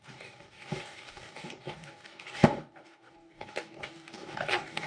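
Plastic wrapping crinkling and rustling as a soundbar in its plastic sleeve is handled over its foam packaging, with one sharp knock about two and a half seconds in.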